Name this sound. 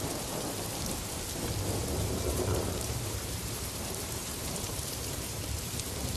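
thunderstorm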